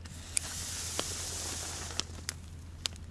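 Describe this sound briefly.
Campfire of thick split wood burning.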